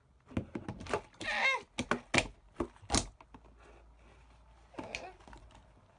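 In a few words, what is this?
handling noise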